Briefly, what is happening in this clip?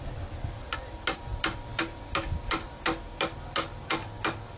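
Machete blade chopping along a wooden boat paddle blank to shape it.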